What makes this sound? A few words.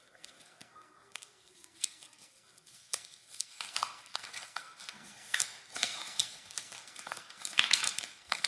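plastic packaging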